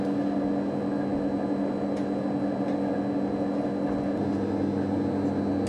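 Steady hum and fan noise of a running Elliott 803 computer installation: a constant low drone with an even hiss over it.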